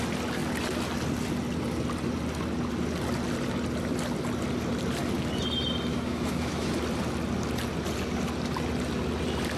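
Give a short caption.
Motorboat underway at a steady pace: the engine drones evenly under a constant wash of water rushing along the hull.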